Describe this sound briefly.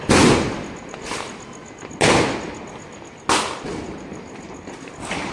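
Diwali firecrackers going off across the neighbourhood.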